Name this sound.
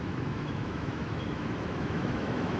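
traffic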